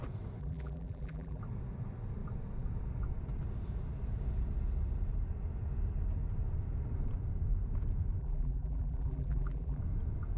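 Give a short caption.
Cabin sound of a 2024 Bentley Flying Spur's twin-turbo 4.0-litre V8 driving.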